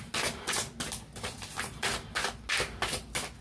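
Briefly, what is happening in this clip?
A deck of oracle cards being shuffled by hand.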